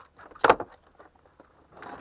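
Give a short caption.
Knocks, clatter and rattling of fishing gear being handled in a small boat.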